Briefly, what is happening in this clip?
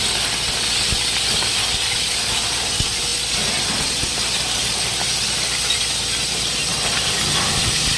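Load of broken glass and rubble sliding out of a tipping dump truck and down a slope: a continuous rushing hiss of shards and debris pouring. The truck's engine runs underneath.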